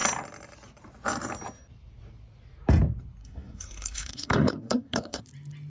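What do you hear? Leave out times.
Scrap brass pieces clinking and clattering as they are dropped into a crucible, some with a short metallic ring.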